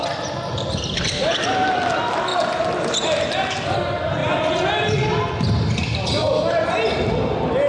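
Live basketball game sound in a gym: sneakers squeaking repeatedly on the hardwood court and a basketball bouncing as it is dribbled, over the hall's reverberant background.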